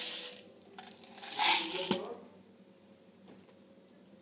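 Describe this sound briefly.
A plastic sweet packet rustling in several short bursts as sweets are picked out.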